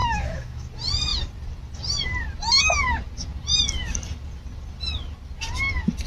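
Newborn kitten mewing: about seven short, high-pitched cries, each rising and then falling in pitch.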